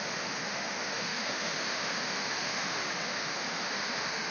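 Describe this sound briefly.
Floodwater pouring over a wall and rushing through a flooded channel: a loud, steady rush of churning, turbulent water.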